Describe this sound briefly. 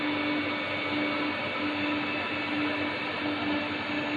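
Gun-drilling machine running steadily while boring gun barrels.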